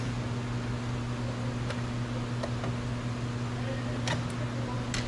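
A steady low mechanical hum, with about four short sharp clicks: plastic wiring connectors being unplugged from the door's window-switch panel.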